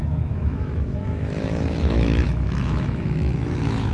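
Motocross dirt bike engines revving on the track, the pitch rising and falling, over a steady low rumble.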